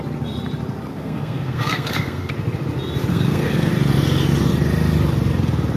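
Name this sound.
motorcycle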